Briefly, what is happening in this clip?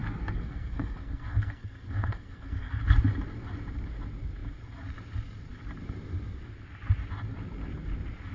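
Wind buffeting the camera microphone in an uneven low rumble, with skis sliding and scraping over snow in irregular turns on a steep descent.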